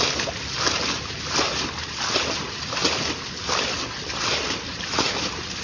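Water splashing and sloshing in a steady rhythm, a surge about every three-quarters of a second.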